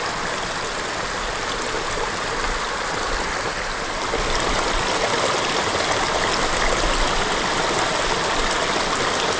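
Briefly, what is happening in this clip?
Running water of a small creek.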